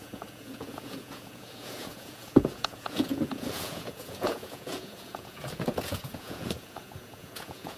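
Cats moving about and playing: light pattering, rustles and scattered clicks, with one sharp thump about two seconds in.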